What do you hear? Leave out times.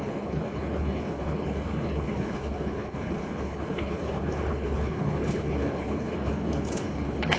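A steady low mechanical hum fills the booth.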